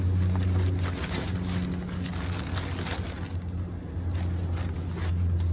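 Rustling and light knocks of a book and a cloth being packed into a fabric tote bag, over a steady low hum and a constant thin high-pitched tone.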